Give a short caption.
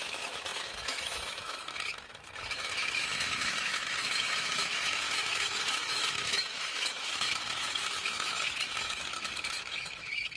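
Steel floor jack rolled across a concrete driveway.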